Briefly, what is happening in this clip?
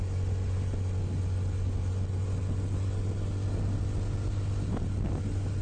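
Motorbike riding along with its engine running steadily, under heavy low wind rumble on the microphone.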